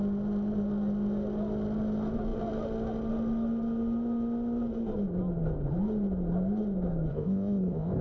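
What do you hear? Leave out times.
Renault Clio RS rally car's four-cylinder engine, heard from inside the cabin, driven hard on a rally stage.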